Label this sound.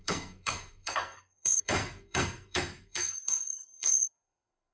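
hammer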